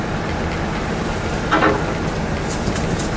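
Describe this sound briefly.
Heavy truck's diesel engine running, with road noise heard inside the cab as it drives slowly along a narrow road.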